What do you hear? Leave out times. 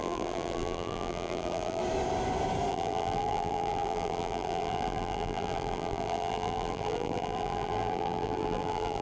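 Indoor racing go-kart heard from the driver's seat: the motor's whine glides up and down with speed through corners and straights, over a steady rumble of tyres and chassis on the concrete.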